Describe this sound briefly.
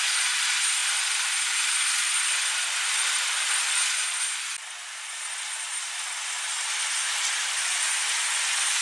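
Airbus Helicopters H225M helicopters running on a ship's flight deck: the steady rush of turning rotors and twin turboshaft engines, with a thin, high, steady turbine whine.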